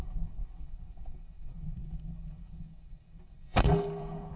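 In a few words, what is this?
shotgun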